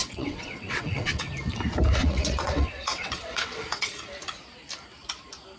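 Metal spoons clicking and scraping against bowls as two people eat noodles, a scatter of light irregular clicks. About one and a half seconds in there is a louder, low muffled rush lasting about a second.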